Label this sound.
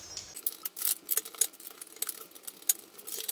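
plumbing fittings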